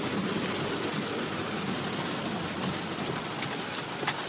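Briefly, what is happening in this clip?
A Toyota driving slowly over a rough, washed-out wet dirt road, heard from inside the cab: a steady low rumble of tyres and engine.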